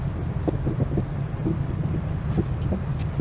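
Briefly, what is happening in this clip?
Dry-erase marker squeaking on a whiteboard in short quick strokes as a list is written, over a steady low hum.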